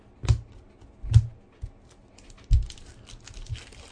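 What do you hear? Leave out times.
A few sharp knocks as a stack of trading cards is handled and set down.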